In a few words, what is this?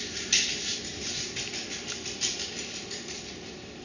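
clicks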